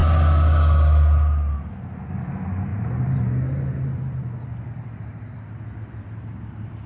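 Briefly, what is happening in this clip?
A school bus passes close by.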